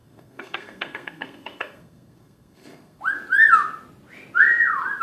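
Male eclectus parrot making a rapid run of clicks about half a second in, then two whistles, each gliding up and then down in pitch.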